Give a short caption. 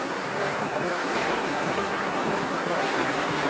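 Small waves from a light chop on Lake Superior washing against the shore in a steady rush that rises and falls, with broken ice shards swishing along the shoreline.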